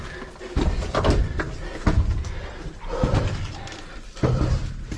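Scuffs and knocks of a person crawling on hands and knees through a low mine tunnel, about one movement a second.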